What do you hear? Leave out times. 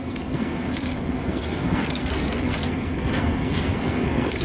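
Train of flat freight wagons and a Talgo Avril trainset rolling slowly along yard track: irregular clicks and clanks of wheels and couplings over rail joints, over a steady low hum.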